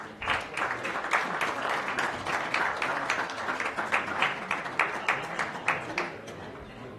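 Audience clapping, the individual claps distinct; the applause thins out and stops about six seconds in.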